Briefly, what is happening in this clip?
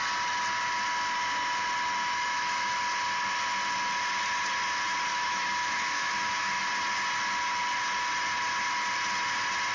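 An 18.5 kW Tesla-type disc sand pump with five discs at 20 mm gaps running steadily with a constant high whine, its discharge jet splashing into a barrel.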